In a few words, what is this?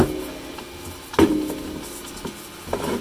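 screwdriver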